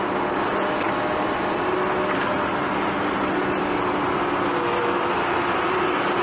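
Small electric motor and plastic gearbox of a toy RC vehicle whining steadily, with a short click just over half a second in. It gets louder about five and a half seconds in.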